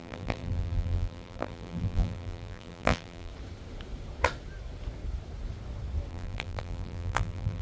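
Wood fire crackling: irregular sharp snaps and pops, with two louder cracks near the middle, over a low rumble.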